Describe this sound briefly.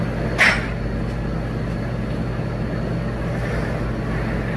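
Smith machine bar clacking in its guide rails as it is pressed overhead and lowered.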